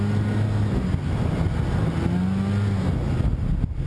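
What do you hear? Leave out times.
Snowmobile engine running under changing throttle while riding through snow, its pitch rising and falling.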